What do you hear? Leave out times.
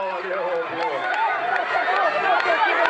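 A crowd of young children shouting and cheering over one another during a tug-of-war.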